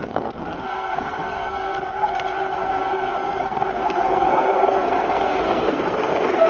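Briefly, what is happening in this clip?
A D20E diesel locomotive approaches and passes.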